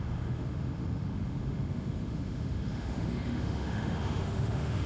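Steady background rumble and hiss like street traffic, with a short click right at the start.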